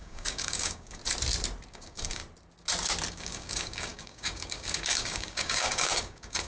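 Foil wrapper of a Panini Phoenix football card pack crinkling and tearing as it is ripped open by hand, in several short bursts, the loudest about three seconds in and near the end.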